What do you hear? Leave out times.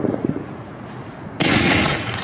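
A six-shot canister-shell firework firing.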